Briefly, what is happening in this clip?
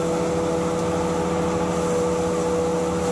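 A hammer mill with cyclone and a pellet mill, both three-phase electric, running together while alfalfa is milled and pressed into pellets: a loud, steady hum with several held tones that shift a little in strength.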